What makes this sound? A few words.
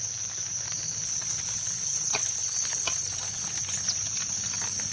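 insects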